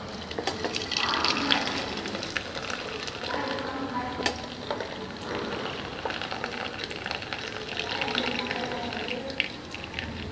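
Mutton-bone soup being poured through a steel mesh strainer: faint steady pouring and splashing of liquid, with a few light clicks.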